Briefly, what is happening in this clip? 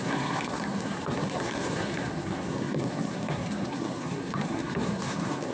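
Mutton and arvi (taro) curry simmering in a pan, with frequent small bubbling pops and sizzle over a steady low hum.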